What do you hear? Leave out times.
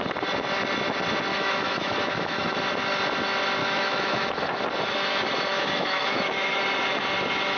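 Case IH MX200 tractor's diesel engine running steadily, heard up close, with a steady whine over it and scattered light clicks.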